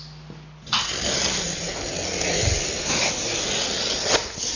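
Knife slitting open a cardboard box of parquet planks: a continuous scratchy tearing of cardboard that starts about a second in, with one dull knock partway through.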